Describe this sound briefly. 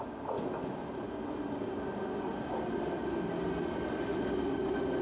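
Czech Railways class 471 CityElefant double-decker electric unit pulling into the platform, growing steadily louder as it comes in and passes close.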